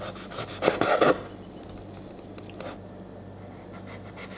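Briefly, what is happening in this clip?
A kitchen knife cuts and scrapes raw abalone on a wooden cutting board, with a few short bursts after a quiet start.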